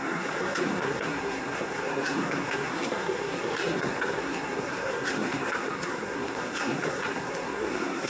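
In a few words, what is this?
packaging machine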